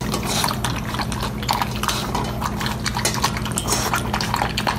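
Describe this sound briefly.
A cat eating from a metal bowl, chewing with quick, irregular crunches, over a steady low hum.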